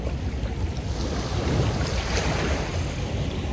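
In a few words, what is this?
lake waves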